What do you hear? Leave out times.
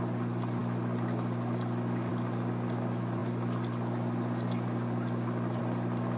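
Water running and splashing steadily in a lab octopus tank, over a steady low hum.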